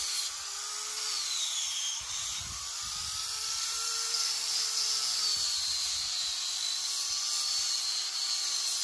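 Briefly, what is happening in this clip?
Small electric angle grinder with a sanding disc running against jujube wood, sanding the slab's surface. Its motor whine wavers and dips in pitch as the disc is pressed into the wood.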